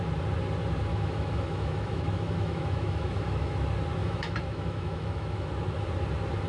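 Steady low machine hum with a faint constant whine above it, and a single light click a little before four and a half seconds in.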